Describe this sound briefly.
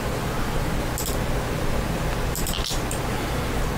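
Computer mouse clicking.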